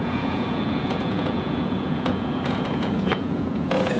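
Chiropractic thoracic adjustment done by hand pressure on the upper back: several short clicks and pops from the joints, the sharpest about three seconds in, over a steady background hum.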